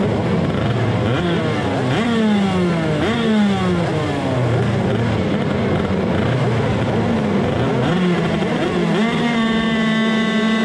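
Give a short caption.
Several two-stroke shifter kart engines blipping their throttles on the grid, pitches rising and falling over one another.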